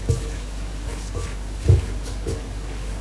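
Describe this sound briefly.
Pizza dough being mixed by hand in a glass bowl: flour rubbing.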